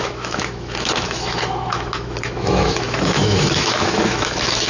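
Fast-food paper wrappers and packaging crinkling and rustling as they are handled, with irregular light clicks and knocks.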